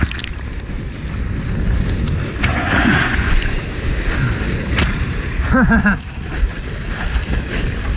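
Wind buffeting the microphone of a surfer's point-of-view camera and whitewater rushing while a small wave is ridden, with a brief vocal whoop about five and a half seconds in.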